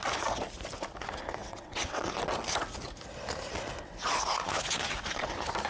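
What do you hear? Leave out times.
Pages of a paper picture book being handled and turned: several faint paper rustles and crinkles.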